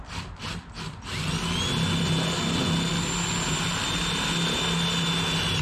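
Cordless drill boring a 5/16-inch cobalt twist bit into a plywood soffit. After a few short rasps, the motor spins up about a second in to a steady high whine. The whine dips in pitch and stops at the end.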